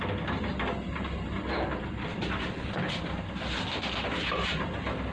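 A few light knocks from handling a stainless steel steamer pot, over a faint steady hiss.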